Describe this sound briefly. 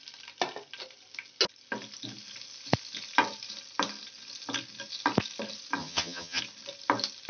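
Green chillies and cumin and mustard seeds sizzling in hot coconut oil, crackling with many irregular sharp pops as the seeds splutter. A wooden spatula stirs and scrapes through them in the pan.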